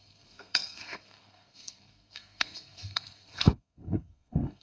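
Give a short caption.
Multimeter test-lead clips being handled and fitted to a pressure transmitter's terminal block.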